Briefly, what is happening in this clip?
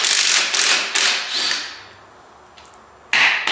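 Socket wrench ratcheting in several runs as the 5/8-inch nuts on the rear U-bolts are loosened.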